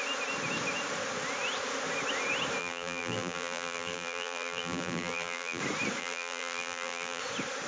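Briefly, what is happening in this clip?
A honey bee swarm buzzing steadily as it settles into an open nuc box, freshly dumped in and stirred up. A few dull knocks come in.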